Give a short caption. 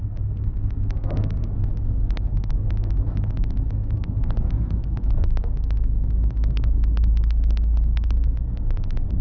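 A car driving in city traffic, heard from inside the cabin: a steady low engine and road rumble with scattered sharp clicks.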